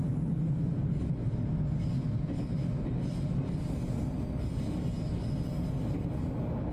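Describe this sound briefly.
Running noise inside a 413 series electric multiple unit motor car: a steady loud rumble of wheels on rail and the traction equipment under the floor. Now and then there are brief high-pitched wheel squeals.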